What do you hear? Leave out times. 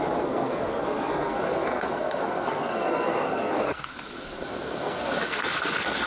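Mountain-bike tyres rolling and crunching over a gravel forest track, with a few sharp clicks and rattles from the bike.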